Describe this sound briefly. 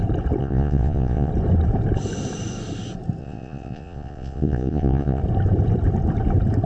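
Scuba diver breathing through a regulator, heard underwater.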